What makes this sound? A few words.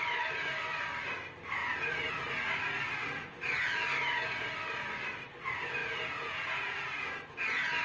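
printer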